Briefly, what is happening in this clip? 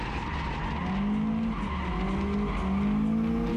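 Toyota AE86 Corolla drift car's engine held high in the revs, rising and falling with the throttle, over the squeal of tyres sliding sideways.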